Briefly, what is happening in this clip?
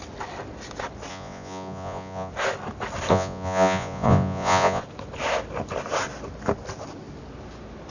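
A hard plastic engine cover and its oil fill cap being handled and fitted back on: scattered clicks, knocks and scraping.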